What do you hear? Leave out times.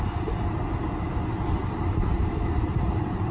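Metro-North M7A electric multiple unit standing at a station platform, its onboard equipment running with a steady low rumble.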